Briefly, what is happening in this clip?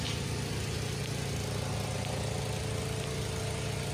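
An engine running steadily at a constant speed, with an even low hum.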